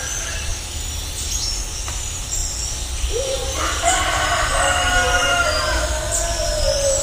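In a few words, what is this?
rooster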